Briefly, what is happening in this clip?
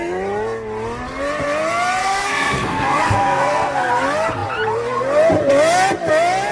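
A Lamborghini's engine revs up and down over and over as the car spins donuts. The tyres skid and squeal throughout the burnout.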